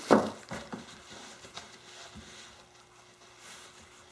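Bubble-wrap packaging crinkling and two sharp knocks as a wrapped metal part is set down on a table in the first half-second, followed by a few lighter ticks of handling. After that, only faint rustling over a low steady hum.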